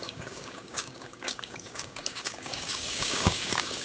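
Close-up chewing of chewy flounder-fin sushi, with small wet mouth clicks and smacks scattered through, and a brief soft rustle about three seconds in.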